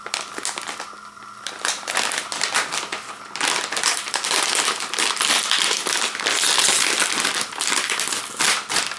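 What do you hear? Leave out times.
Metallised plastic chip bag crinkling as it is handled and pulled open.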